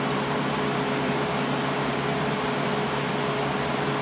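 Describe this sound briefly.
Steady ventilation hum filling the room, with a few steady low tones under an even hiss.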